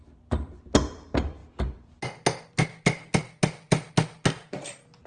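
A run of hammer taps drives a Yamaha YZ125 crankshaft into its crankcase half and its main bearing. The blows are sharp and metallic, about half a second apart at first, then quicker at about four a second, with two last hits near the end until the crank is seated.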